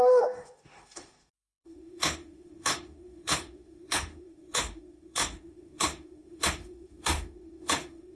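A mechanical pendulum metronome ticking steadily, about one sharp tick every 0.6 seconds, starting about two seconds in. At the very start, a dog gives a short whine.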